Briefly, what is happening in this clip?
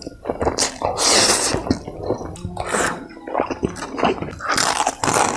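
Eating sounds.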